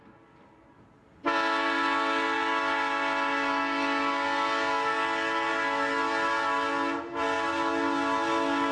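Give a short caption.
Diesel locomotive's multi-chime air horn blowing the grade-crossing signal.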